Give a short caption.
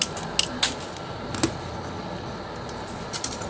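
Light clicks and taps of plastic drone gimbal parts and a small screwdriver being handled on a workbench, over a steady low background hum.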